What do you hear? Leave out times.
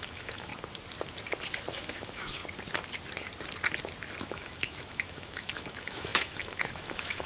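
Three cats eating wet food side by side from plates: a close, continuous run of small chewing clicks.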